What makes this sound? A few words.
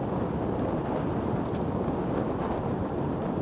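wind noise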